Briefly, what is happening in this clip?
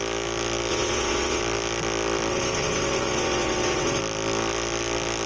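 Single-cylinder Predator 212 mini bike engine held at steady high revs, wavering only slightly up and down, during a stationary burnout with the rear tire spinning in place against the ground.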